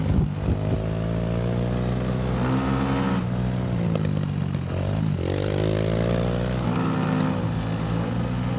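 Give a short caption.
Dirt bike engine running on a dirt trail.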